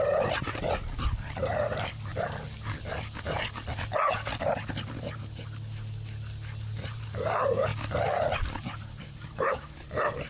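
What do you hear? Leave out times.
Entlebucher Sennenhund barking.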